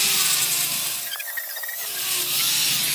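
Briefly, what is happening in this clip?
Angle grinder with a sanding disc running and pressed against the steel rake head to take off rust. The steady motor whine carries a harsh abrasive hiss in passes, and it stops briefly.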